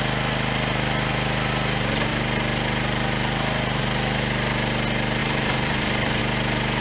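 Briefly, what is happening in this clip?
Regon R1 firewood processor running steadily as logs are cut and split, its engine note shifting several times as the machine works under load.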